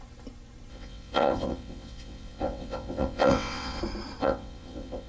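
A steel camshaft being worked by hand through the cam bearings of a V8 engine block, its lobes and journals knocking and clinking against the bearings. There are five or so separate sharp knocks; the loudest, about three seconds in, rings briefly.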